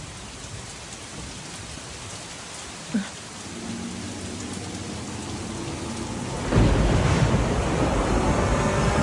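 Heavy rain pouring down steadily, with a brief chirp about three seconds in. A deep rumble comes in suddenly about seven seconds in and the downpour grows louder.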